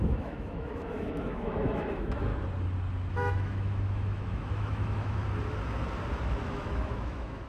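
Street traffic ambience with a steady low rumble, broken by one short car-horn toot about three seconds in.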